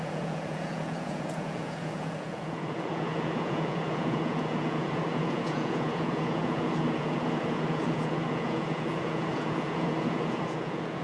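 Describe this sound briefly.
Steady in-flight cabin noise of a Boeing 737-500: the rush of airflow and the hum of its CFM56-3 turbofan engines as heard inside the cabin.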